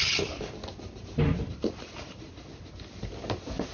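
Pencil scratching on sketchbook paper, with a few light knocks scattered through as pencils and a pencil case are handled.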